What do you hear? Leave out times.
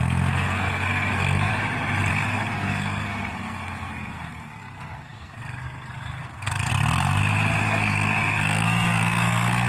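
Kubota L4018 tractor's diesel engine working under load as its front blade pushes soil. It rises in loudness and pitch.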